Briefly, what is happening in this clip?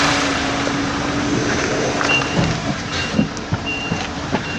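Volkswagen 2.0-litre turbocharged petrol four-cylinder (TSI) idling steadily, heard close at the open engine bay.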